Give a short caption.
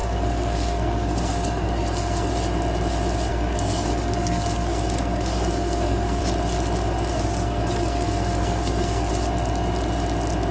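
A steady machine hum with constant whining tones over it, like a motor running, with faint crackles scattered through it.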